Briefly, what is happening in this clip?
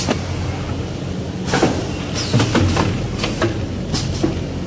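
Clear plastic packaging film around paper rolls crinkling and rustling in irregular bursts as fingers grip and press it, over a steady low hum.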